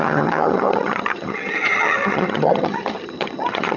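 Animal calls: a loud cry at the very start, then a long, wavering, higher call about one and a half seconds in.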